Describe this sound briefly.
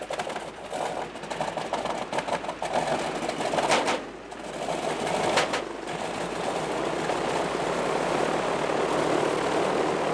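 Radial aircraft engine of a twin-engine bomber starting up.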